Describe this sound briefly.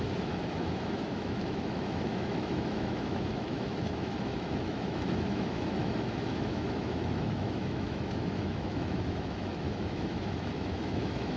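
Heavy rain falling on a car's roof and windshield, heard from inside the cabin, over the car's engine and tyres on a wet road; a steady, even hiss.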